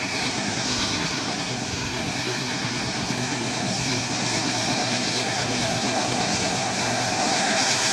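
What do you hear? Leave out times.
ALCO WDM-2 diesel locomotive's 16-cylinder engine working hard with the throttle wide open under a 21-coach load, chugging louder as it approaches and passes.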